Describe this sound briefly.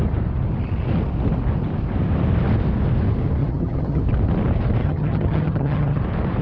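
Snowboard riding down through powder snow, the board hissing over the snow without a break, mixed with heavy wind buffeting on the microphone from the rider's speed.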